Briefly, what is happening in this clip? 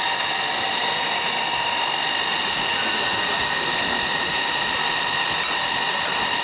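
MSI ChamferMate chamfering machine running, a steady whine made of several constant tones over an even mechanical noise, with a couple of faint clicks.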